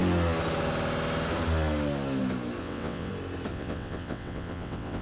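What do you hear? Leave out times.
Aprilia RS 50's 50 cc two-stroke single-cylinder engine idling through an Arrow aftermarket exhaust.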